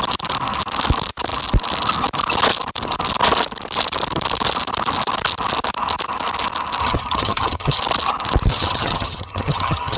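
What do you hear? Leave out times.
A vehicle coming down a rough dirt trail: a steady running drone under frequent sharp knocks and rattles as it jolts over rocks and ruts.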